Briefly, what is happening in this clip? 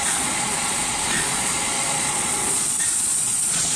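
Csepel MC 1250 CNC horizontal machining centre running through an automatic tool change.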